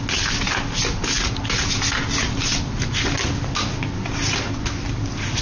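A deck of large oracle cards being shuffled by hand: a faint, irregular run of soft card flicks and clicks as the cards slide over one another.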